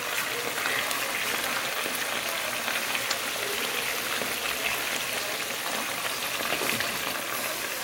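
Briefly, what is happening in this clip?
Chicken pieces sizzling in hot fat in a pot: a steady frying hiss with scattered small pops and crackles.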